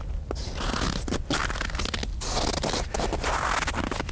walking on the frozen sea, Parnu Bay
great feeling of walking on frozen waves when its -20C outside